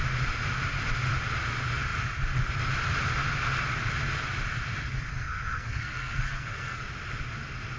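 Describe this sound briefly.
Wind rushing over a body-mounted action camera's microphone on a ski run downhill, with the hiss of skis sliding on groomed snow.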